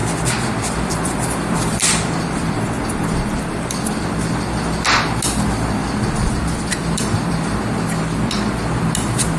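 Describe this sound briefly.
A steady low hum with a few short, sharp clicks scattered through it.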